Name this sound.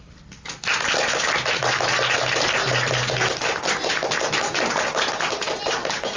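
applause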